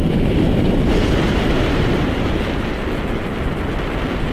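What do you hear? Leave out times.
Wind buffeting the microphone of a camera carried on a paraglider in flight.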